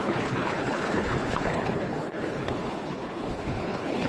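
Wind rushing over the camera's microphone, a steady rushing noise, with a couple of sharp clicks partway through.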